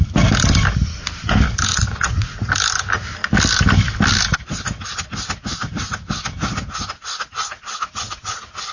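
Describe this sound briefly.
A socket ratchet clicking as it turns the forcing screw of a jaw puller, drawing a VW Beetle crankshaft pulley off its crank.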